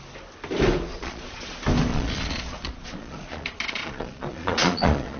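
Old freight elevator's door and gate being worked shut by hand: a heavy thump about half a second in and another a second later, then a low rumble and some metallic clicks near the end.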